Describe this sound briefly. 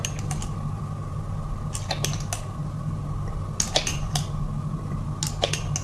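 Glass dropper pipette clicking against the glass of the dropper bottle and the small beaker as oil is drawn up and dripped in.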